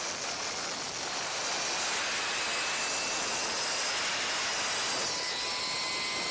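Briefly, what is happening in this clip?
Zip-line trolley running fast down a steel cable, with wind rushing over the head-mounted microphone.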